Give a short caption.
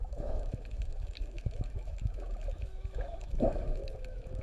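Underwater sound picked up by a submerged camera.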